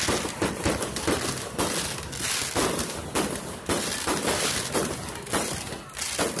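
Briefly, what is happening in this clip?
Fireworks going off in quick succession.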